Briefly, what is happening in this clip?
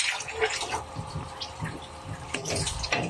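Metal spoon stirring a saucy chicken and vegetable stew in a metal pan: wet sloshing, with irregular clinks and scrapes of the spoon against the pan.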